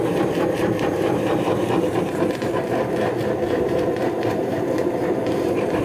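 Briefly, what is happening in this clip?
A Big Shot GT8000 handheld butane blowtorch burning with a steady jet roar as it sears the skin of fish.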